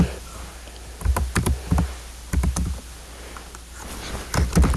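Irregular taps and soft knocks, several a second in short runs, of fingers typing on a phone's touchscreen, over a steady low hum.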